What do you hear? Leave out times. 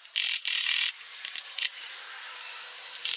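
Small metal clips being pushed and worked onto the edge of a car door panel by hand and with tools: irregular clicks and short metallic scrapes, with a few sharper knocks.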